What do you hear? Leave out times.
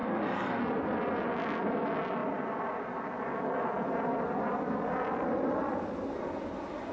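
CF-188 Hornet's twin General Electric F404 turbofans running in afterburner, loud, with a sweeping, phasing tone as the jet moves across the sky.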